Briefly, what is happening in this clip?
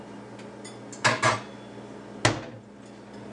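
Cookware handled out of view.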